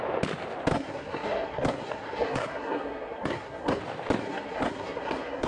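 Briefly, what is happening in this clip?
A 36-shot, 20 mm black-powder cake (roman candle battery) firing.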